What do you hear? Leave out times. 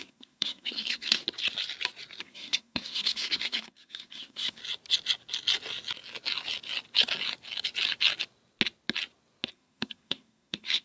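A utensil stirring a dry, crumbly cocoa-powder and icing-sugar mixture in a metal baking tin: rapid, repeated gritty scrapes against the tin.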